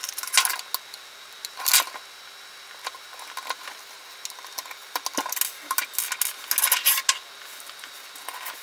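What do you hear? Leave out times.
Toy radio-control transmitter being taken apart with a small screwdriver: scattered sharp clicks and taps of metal on plastic as small screws are undone and set down and the plastic case is opened.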